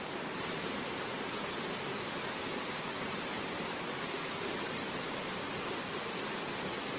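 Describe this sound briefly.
Rocky mountain stream cascading over boulders and stones: a steady, unchanging rush of water with a bright hiss.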